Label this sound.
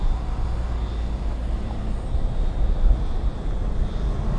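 diesel locomotive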